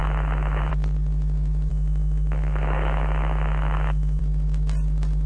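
Steady low electrical hum, with two stretches of static-like hiss, the first at the start and the second, longer one about halfway through.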